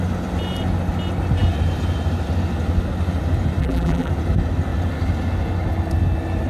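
Rice combine harvester's engine running steadily as a low hum, with a few short high tones a second or two in and a brief thump about four and a half seconds in.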